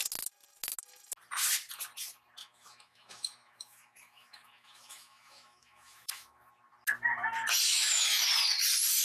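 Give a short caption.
Light metallic clicks and clinks as small steel flat-bar pieces are handled at a steel bench vise.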